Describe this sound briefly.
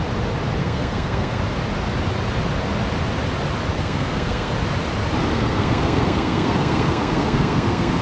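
Steady rush of water from a rocky mountain stream, its level and character changing abruptly a few times.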